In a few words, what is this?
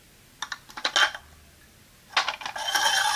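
metal rod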